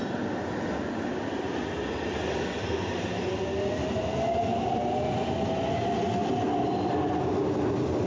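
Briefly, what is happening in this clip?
Aichi Loop Railway 2000 series electric commuter train moving along a station platform.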